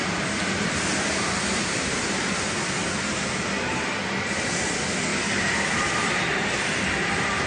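Kiddie airplane ride turning: a steady mechanical hum and rumble with no let-up, over the even noisy din of an indoor amusement centre.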